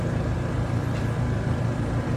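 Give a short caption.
A steady, low mechanical hum with a few faint steady tones over it, like machinery or an engine running.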